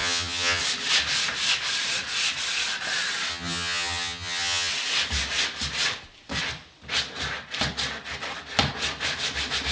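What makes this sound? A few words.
sander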